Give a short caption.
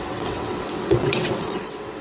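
Sharp clinks and taps of steel kitchenware: a few scattered ones.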